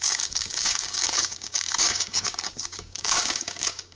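A foil football-card pack wrapper being torn open and crinkled by hand: a quick run of crackling rips, loudest about one, two and three seconds in.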